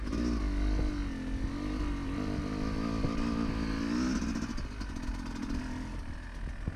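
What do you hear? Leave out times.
Dirt bike engine under way.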